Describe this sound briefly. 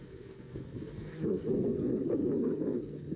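Mitsubishi L200 pickup's engine running under load as the truck crawls through deep mud ruts.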